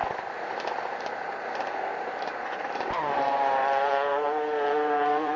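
Motorcycle engine: an indistinct engine noise, then about three seconds in a nearby dirt bike's engine opens up and holds at high revs under load as the bike climbs a steep hill.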